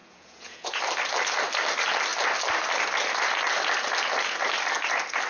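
Audience applauding, a dense patter of many hands clapping that starts about half a second in.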